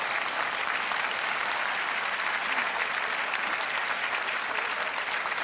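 Large crowd applauding, a dense steady patter of many hands clapping.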